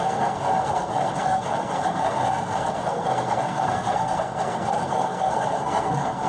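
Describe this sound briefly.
A steady machine drone with a constant hum, unchanging throughout.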